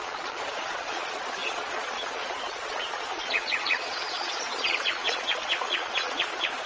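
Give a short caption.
Songbirds singing in repeated fast trills.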